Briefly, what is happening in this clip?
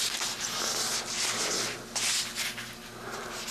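Scissors snipping through foam packing wrap, with irregular crinkling and rustling of the wrap as it is cut and pulled apart.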